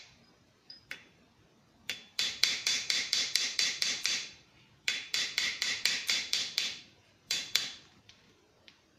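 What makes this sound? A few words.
hammer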